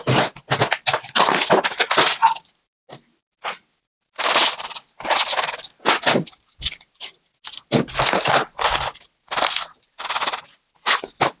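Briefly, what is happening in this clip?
Loose potting mix crunching and scraping as it is handled and poured from a paper pouch into plastic plant pots. It comes in short, irregular bursts with brief pauses.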